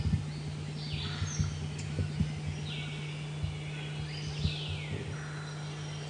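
Songbirds singing in woodland, with high whistled notes and two long falling phrases, over a steady low hum and scattered soft low thumps.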